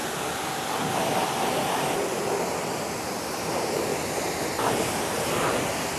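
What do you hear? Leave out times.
Water spray from a hose spray gun rinsing foam off a car's engine bay: a steady hiss of spray splashing on the engine cover and parts.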